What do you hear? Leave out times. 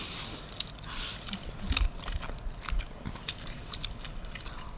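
Close-up biting and chewing of a crisp fried pastry, with many short crunches and mouth clicks throughout.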